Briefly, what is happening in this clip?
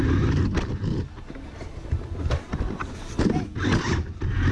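Toy RC car's small electric motor and gears whining, with tyre noise on a hardwood floor, heard from a camera mounted on the car.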